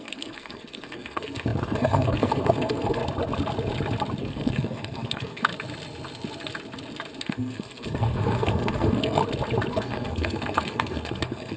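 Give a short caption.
A scuba diver's regulator exhalations heard underwater.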